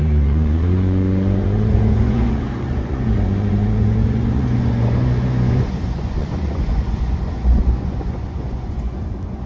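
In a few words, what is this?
car engine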